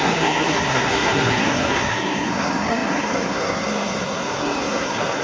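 Handheld hair dryer blowing steadily, heating a vinyl decal on the bus's side to loosen its adhesive.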